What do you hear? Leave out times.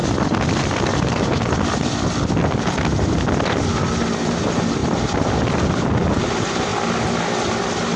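Mi-8-family helicopter's main rotor and twin turbine engines running loud and steady as it lifts off and climbs away, with rotor wash buffeting the microphone.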